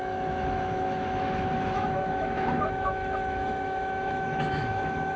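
12-volt linear actuator's electric motor running steadily with a whine of several steady tones, slowly pushing a chicken coop door up on drawer slides.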